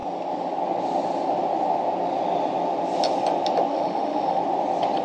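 Steady low rushing background noise, with a few faint clicks about three seconds in and again near the end.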